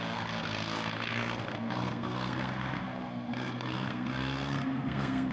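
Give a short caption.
Small off-road motorcycle engine running steadily, its pitch wavering up and down with the throttle.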